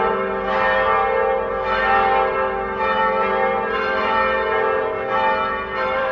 Brussels, Altitude 100, the bells
Bruxelles, les cloches de lAltitude 100